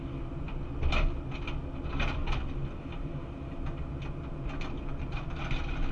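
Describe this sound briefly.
Cat 308 CR excavator heard from inside its cab: the diesel engine running steadily under hydraulic load while the boom and bucket work. Clanks and rattles come several times, as the bucket digs and dumps backfill.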